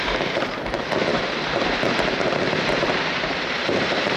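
Fireworks display: aerial shells bursting in a dense, continuous barrage of bangs and crackling.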